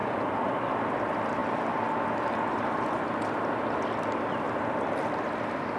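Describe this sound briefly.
Steady water noise of the Tennessee River.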